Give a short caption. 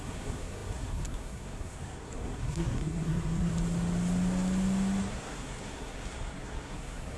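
Car driving along a country road, heard from inside the cabin: steady engine and tyre road noise.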